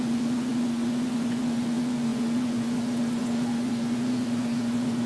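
A steady hum on one unchanging pitch over faint room hiss.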